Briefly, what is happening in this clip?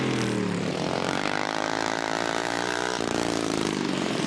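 Racing lawnmower engines running hard around a dirt oval.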